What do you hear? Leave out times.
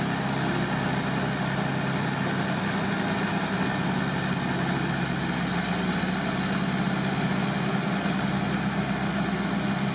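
Off-road vehicle engine running steadily at constant revs while a cable pulls a UAZ through a swamp.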